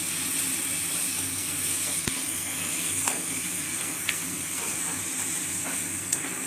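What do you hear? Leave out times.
Chopped onion and capsicum sizzling in hot oil in a stainless-steel wok over a high flame. A perforated metal spoon stirs them, scraping and clicking against the pan.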